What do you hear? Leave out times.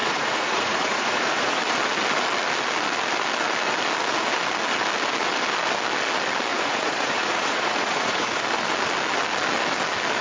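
Heavy rain falling steadily, a dense even hiss.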